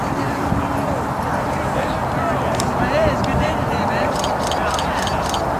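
Distant shouted calls of rugby players around a lineout, too far off to make out, over a steady low rumble of wind on the microphone. A quick run of faint clicks comes near the end.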